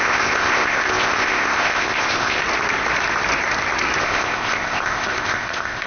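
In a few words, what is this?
audience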